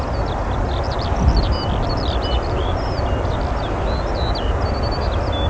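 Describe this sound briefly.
Small songbirds chirping and twittering almost without a break, over a steady low rumble.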